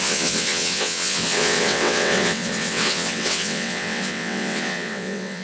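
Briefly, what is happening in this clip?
Shark Stratos cordless stick vacuum running on carpet: a steady motor hum over a rush of air, with shards of broken glass ticking and clattering as the brush head picks them up and kicks some out the back.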